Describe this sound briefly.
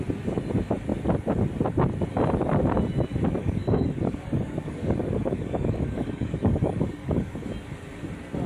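Wind buffeting the microphone aboard a moving river tour boat, over the boat's steady low running noise, with indistinct talk of people aboard.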